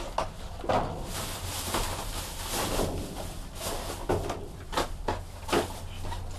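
Hands grabbing cardboard product boxes out of a plastic tray among trash, with a series of knocks and rattles as the boxes are lifted and bumped, over a steady low hum.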